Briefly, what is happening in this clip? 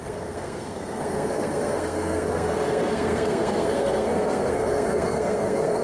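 Two propane torch burners firing into a small crucible furnace with a steady rushing noise, heating silver to melt.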